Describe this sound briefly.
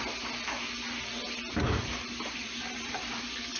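Beef burger patties and chopped peppers and onion sizzling steadily in an oiled grill pan over medium heat.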